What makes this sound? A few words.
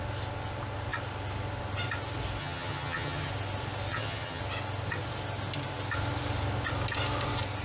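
ticking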